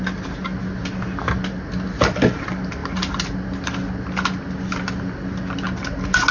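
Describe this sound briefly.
Irregular plastic clicks, taps and light knocks of small objects handled on a desk: a small white remote, a phone and a headset being picked up and set down.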